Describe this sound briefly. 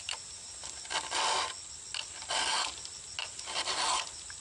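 Round file being pushed by hand across the cutting teeth of a Stihl 070 chainsaw chain to sharpen it.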